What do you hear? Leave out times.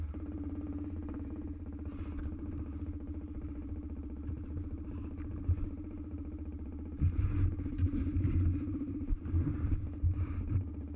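Honda TRX400EX sport quad's single-cylinder four-stroke engine running steadily as it is ridden along a dirt trail, its note changing several times with the throttle.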